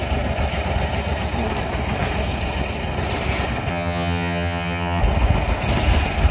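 A steady low rumble, with brief rustles about halfway through and near the end as a cloth sack holding a fishing net is handled and lifted into a foam raft.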